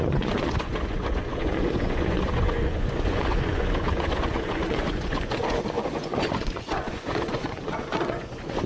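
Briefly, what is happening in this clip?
Mountain bike running down a dirt downhill trail: wind rushing over the microphone, with the knocks and rattles of tyres and frame over rough ground.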